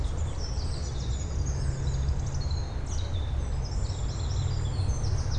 the river is small here, a car is passing nearby.
SD-702, Me-64, NOS.
10 January, 15:20